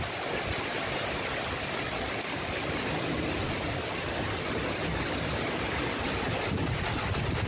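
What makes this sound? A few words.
rain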